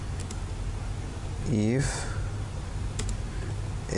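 Computer keyboard keys clicking a few times as code is typed, in two small groups: one near the start and one about three seconds in. A short vocal sound falls a little before the middle, over a steady low hum.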